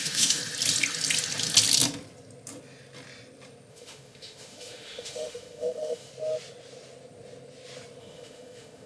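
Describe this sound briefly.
Kitchen tap running into a stainless steel sink while hands are washed under it.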